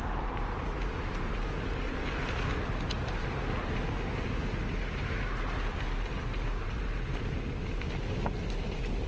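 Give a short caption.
Steady low wind rumble on a handlebar-mounted action camera's microphone while riding a gravel bike, mixed with tyre noise on a packed dirt path.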